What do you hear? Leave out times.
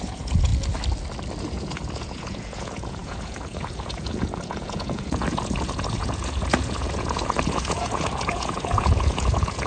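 Liquid pouring steadily into a cooking pot, with a few low bumps.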